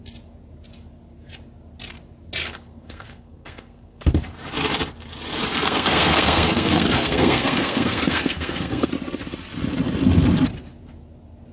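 Snow shovel scraping across pavement as it pushes snow: a long, noisy scrape of several seconds, with a sharp knock shortly before it and a few faint crunchy ticks at the start.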